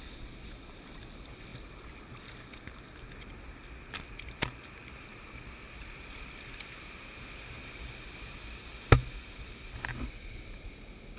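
Shallow surf washing over wet sand, a steady hiss of water, with a few sharp knocks, the loudest about eight and a half seconds in.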